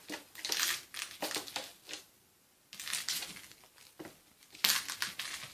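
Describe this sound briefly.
A kitten playing with a small ball on a wooden floor.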